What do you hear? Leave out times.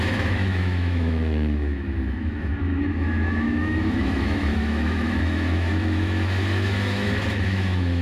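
Race truck engine heard from inside the cab while lapping a short oval, under a steady heavy drone.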